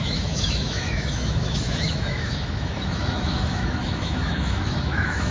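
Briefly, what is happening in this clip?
Crows cawing now and then, with small birds chirping throughout, over a steady low rumble.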